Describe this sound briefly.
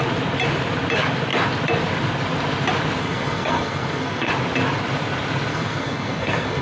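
A spatula stirring and scraping a thick coconut-and-sugar barfi mixture in a pan, with irregular clicks and scrapes against the pan over a steady low hiss. The mixture has cooked down to the stage where it leaves the sides of the pan.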